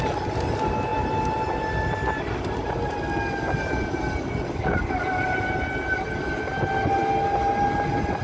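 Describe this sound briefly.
Renault Twizy's electric drive whining as the small car is driven, the whine drifting up and down in pitch with speed over road and wind noise.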